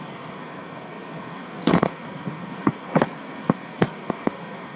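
A quick run of about nine sharp clicks and taps, some in close pairs, starting about two seconds in, over a steady hiss.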